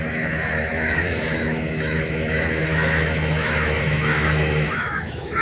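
Crows cawing in short repeated calls, most clearly near the end, over a faint steady low drone that cuts off about four and a half seconds in.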